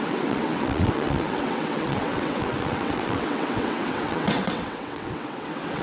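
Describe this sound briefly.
White plastic spoon stirring and scraping a thick turmeric and lemon-juice paste in a glass bowl.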